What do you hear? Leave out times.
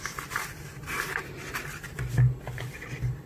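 Cardboard lighter gift box and its paper insert being handled: light rustling and small clicks as the lighter is taken out.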